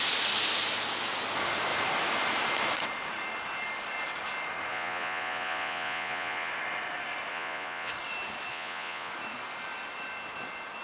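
Steady rushing noise of an approaching commuter train, which breaks off sharply with a click about two and a half seconds in. After that the sound is quieter, with faint steady high-pitched tones.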